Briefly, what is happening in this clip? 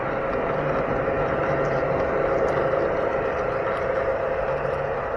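O scale model train running on its track, heard from a camera riding in one of its gondola cars: wheels rolling on rail joined by a steady motor-and-gear whine.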